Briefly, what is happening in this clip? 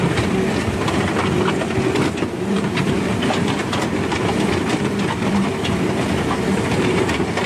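Concrete mixer pump running, with gravel and sand sliding from its loading hopper into the mixing drum: a steady machine hum under a continuous rattle of stones.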